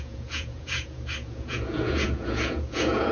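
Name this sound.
safety razor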